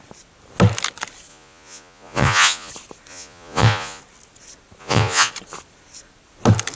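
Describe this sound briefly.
Forged axe on a 75 cm handle chopping into a felled, very dry log to buck it.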